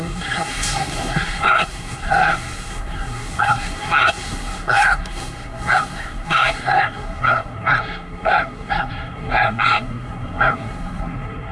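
Snow geese calling: a continuous, uneven run of high honks, each rising and falling in pitch, about two a second.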